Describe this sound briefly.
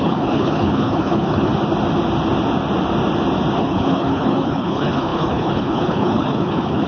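Steady street traffic noise with a low, even engine hum from an idling transit minibus and cars passing close by.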